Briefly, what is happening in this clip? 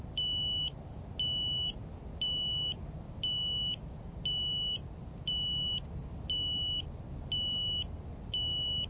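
A crashed FPV racing quadcopter's lost-model beeper sounding.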